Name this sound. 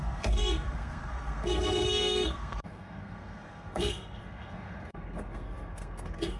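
car horn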